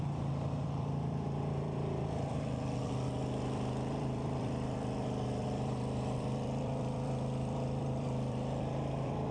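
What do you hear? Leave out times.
A combine harvester's engine running loud and close, heard from inside its cab. It is a steady drone whose pitch wavers slightly as throttle and load change.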